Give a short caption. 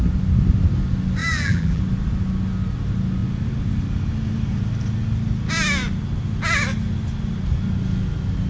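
Crows cawing.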